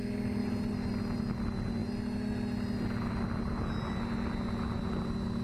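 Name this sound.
quadcopter drone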